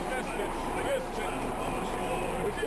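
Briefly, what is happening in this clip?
Indistinct voices talking over a steady mechanical hum.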